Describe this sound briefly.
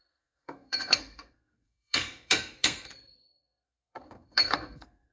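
Hammer striking a 2-inch socket used as a seal driver, tapping a new inner axle seal into a Mopar 8 3/4 rear axle housing. The sharp strikes come in quick bunches of three to five, with a short metallic ring after several of them.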